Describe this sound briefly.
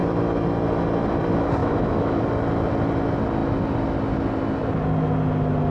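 Aprilia Tuono 660's parallel-twin engine accelerating through the gears.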